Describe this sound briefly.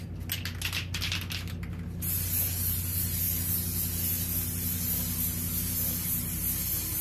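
Aerosol spray-paint can spraying.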